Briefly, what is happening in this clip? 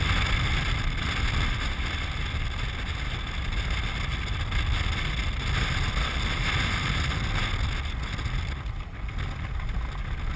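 Wind buffeting the camera microphone over the rolling rumble of a land yacht's wheels on a hard, dry lake bed as it sails along.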